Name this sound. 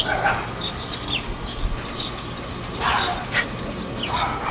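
dog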